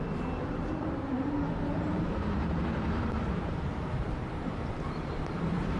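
City street traffic: a steady low hum of bus engines at a bus stop under general traffic noise, with one sharp click a little past three seconds in.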